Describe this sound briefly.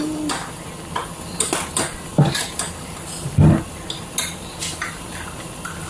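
Chicken simmering in soy-sauce liquid in a stainless steel pan, the sauce bubbling with scattered irregular pops and crackles.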